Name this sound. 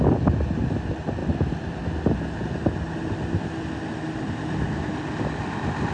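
truck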